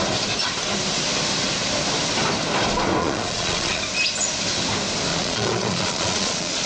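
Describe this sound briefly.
Sany SY215C excavator's diesel engine running steadily as the machine works.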